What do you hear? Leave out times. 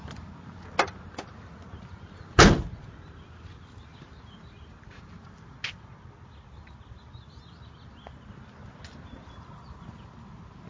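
Two heavy thumps from a 2001 Suzuki Swift.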